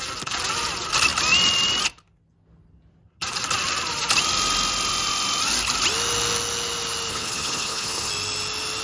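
Power drill boring a small pilot hole into a wooden axe handle, in two runs with a short stop between, the second about twice as long as the first. The motor's whine steps up and down in pitch as the speed changes.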